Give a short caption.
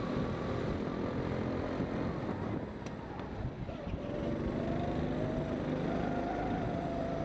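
Go-kart engine running at racing speed, its pitch rising and falling as the kart accelerates and backs off through the corners.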